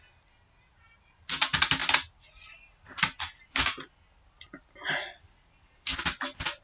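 Computer keyboard typing: a quick run of keystrokes about one and a half seconds in, a couple of single keys around three to four seconds, and another quick run near the end.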